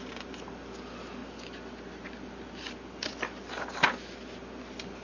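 A page of a large paper brochure being turned by hand: soft paper rustling, then louder rustles and a sharp paper snap about three and a half seconds in, over a faint steady hum.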